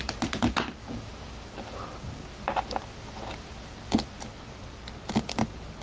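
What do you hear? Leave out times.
Blue crab shells cracking and snapping as the crabs are pulled and cut apart on a plastic cutting board, with knife clicks and taps. Irregular sharp clicks and short crunching bursts.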